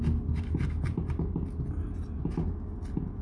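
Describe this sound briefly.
Small kitchen knife cutting into a yellow güero chile on a wooden cutting board: a scattering of soft clicks and scrapes as the blade works around the stem end to open the chile for seeding.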